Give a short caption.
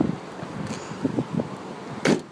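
A sedan's trunk lid being shut: a few soft knocks.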